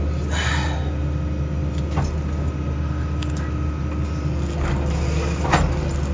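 CAT 320B L excavator's diesel engine running steadily, heard from inside the cab, with a steady hydraulic whine over it. A few short knocks and crackles break in, the sharpest near the end.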